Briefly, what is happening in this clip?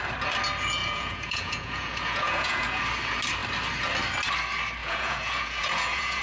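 Rolling ball sculpture of stainless steel wire running: 1/4-inch chrome steel balls roll and drop along wire tracks and a turning wire reel into a steel dish. The result is a constant, irregular patter of sharp metallic clicks and clinks with some brief ringing.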